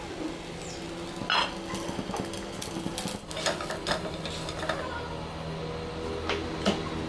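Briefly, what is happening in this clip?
A spatula clicking and scraping against a nonstick frying pan as an appam is worked loose and lifted out.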